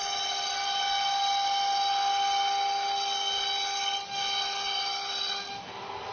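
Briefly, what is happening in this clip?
Two CNC router spindles whining steadily at speed.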